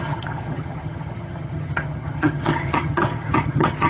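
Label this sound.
stirring spatula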